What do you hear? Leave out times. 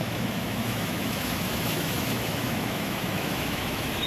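A bus wading through deep floodwater, its engine and the rush of displaced water growing louder as it approaches.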